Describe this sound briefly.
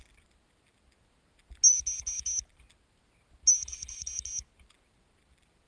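Dog whistle blown close by in three bursts of high, shrill pips.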